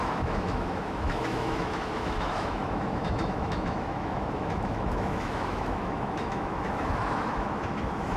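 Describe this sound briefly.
Steady rushing road and wind noise of a moving car, with a brief whoosh now and then.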